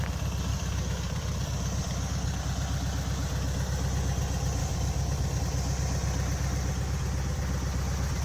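1970 Volkswagen Beetle's air-cooled flat-four engine idling steadily, with an even, rapid pulsing.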